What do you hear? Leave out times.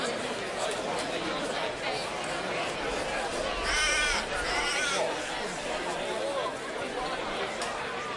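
Indistinct voices of footballers and spectators calling out during an Australian rules football match.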